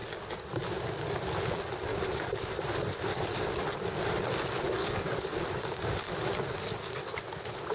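Steady wind and lapping water noise, with a few short splashes from birds up-ending to feed.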